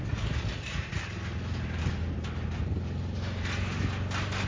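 Motorcycle engine running steadily at low speed, with a rushing noise that comes and goes over it, strongest near the end.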